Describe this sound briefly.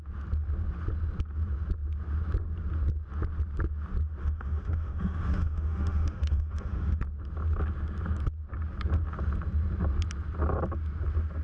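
Wind buffeting a mast-mounted GoPro on a windsurfer, a heavy steady low rumble, with water rushing and splashing against the board and sail.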